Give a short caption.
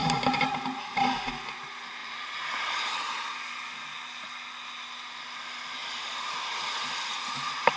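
Bicycle tyres hissing steadily on a wet road while riding in the rain, with a few short, sharp clicks along the way.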